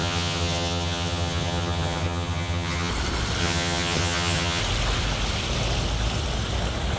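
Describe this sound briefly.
Steady rushing noise of wind and water with a low, uneven rumble.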